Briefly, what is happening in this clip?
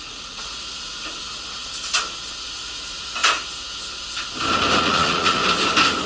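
Inside a stopped city bus: a steady hum with a few sharp knocks.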